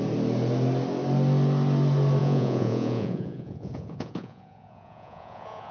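Chevrolet K10 pickup's engine held at high revs during a burnout, with the hiss of the spinning tire. About three seconds in, the engine note drops off sharply, followed by a couple of sharp clicks.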